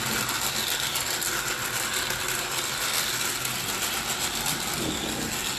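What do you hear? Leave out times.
Pink plastic toy train running around its plastic track.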